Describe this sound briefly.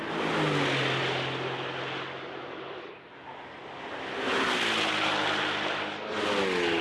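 A string of cars passing at speed one after another.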